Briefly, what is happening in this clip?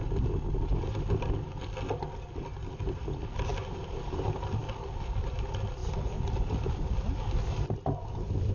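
Wind rumbling on the microphone of a bike-mounted camera while the bicycle rides over rough dirt and grass, with scattered knocks and rattles from the bumps.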